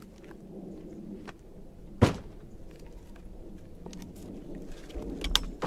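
A few sharp wooden knocks and thuds, firewood logs being handled and set down, over low rumbling handling noise. The loudest knock comes about two seconds in, and a cluster follows near the end.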